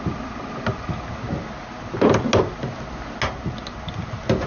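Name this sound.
pliers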